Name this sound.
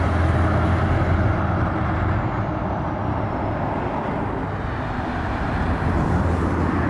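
truck engine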